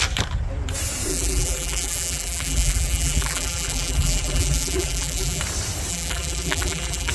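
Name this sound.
spray can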